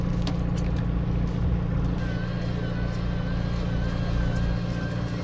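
Fishing boat's engine running steadily with a low hum. About two seconds in, a faint, wavering high whine joins it, along with a few light clicks earlier on.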